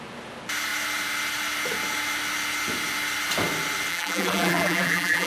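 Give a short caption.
CNC boring machine running.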